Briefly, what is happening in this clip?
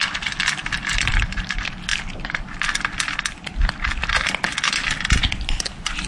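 Kittens crunching dry cat kibble from an enamel plate: a dense, irregular run of small sharp crunches and clicks.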